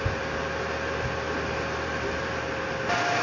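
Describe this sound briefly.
AMD FX-8320's stock CPU cooler fan running: a steady whoosh with a high whine.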